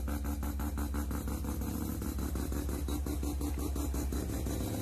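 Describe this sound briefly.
Rotary engine in a swapped Toyota idling loudly and steadily, its exhaust a rapid, even pulsing.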